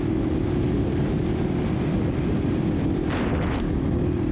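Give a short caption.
Yamaha TW200's 196cc single-cylinder four-stroke engine running at a steady cruising speed on a dirt trail, with wind buffeting the camera microphone. A couple of brief knocks.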